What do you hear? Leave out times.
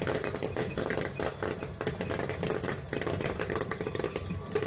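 Popcorn machine running a batch: kernels popping in the kettle as a rapid crackle of pops over a steady mechanical hum.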